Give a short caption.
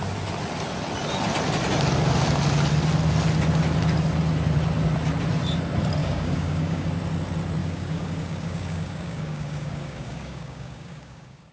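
A vehicle engine running steadily with a low hum.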